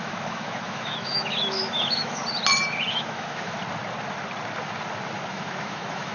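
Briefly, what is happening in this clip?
Birds chirping in short repeated phrases over a steady rush of flowing water, with a few sharp clicks and splashes of liquid being poured.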